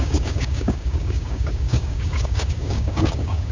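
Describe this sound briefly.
Wet nylon gill net being pulled and handled over plastic crates: scattered light ticks, taps and rustles, over a steady low noise.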